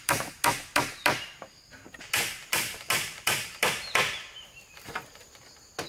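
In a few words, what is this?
hammer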